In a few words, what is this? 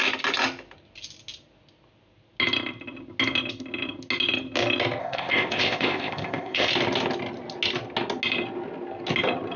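marble run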